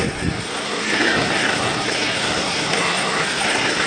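A machine running steadily: a low, even engine-like hum under a loud, constant hiss.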